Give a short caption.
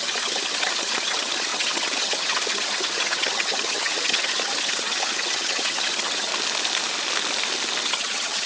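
A thin spring-fed waterfall of many fine streams and single drops falling from a moss-covered travertine overhang, giving a steady, gentle splashing like rain.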